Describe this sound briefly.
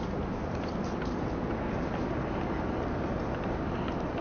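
Steady outdoor background noise with indistinct chatter of people nearby.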